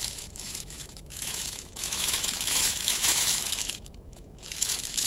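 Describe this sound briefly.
Clear plastic wrapping crinkling in irregular bursts with short pauses as hands grip, squeeze and turn a plastic-wrapped package.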